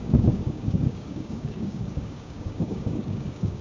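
Thunder rumbling over steady rain, the rumble loudest at first and dying down over the first couple of seconds.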